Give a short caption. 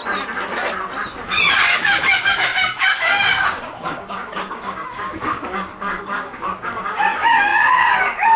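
Flock of hens clucking steadily.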